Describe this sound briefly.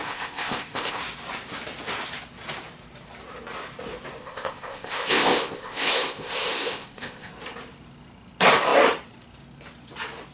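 Plastic packing wrap and foam padding being handled and crinkled in irregular bursts of rustling, several of them loud, with quieter rustle in between.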